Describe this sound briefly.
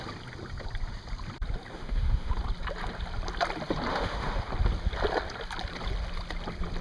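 Kayak paddling: paddle blades dipping and water splashing and dripping in an uneven run of small splashes, over a low rumble of wind on the microphone.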